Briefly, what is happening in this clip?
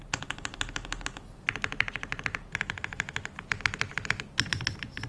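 Mechanical keyboard typing: a KBDFANS Odin V2 with lubed Gateron Yellow linear switches, a PC plate and full foam, typed on quickly.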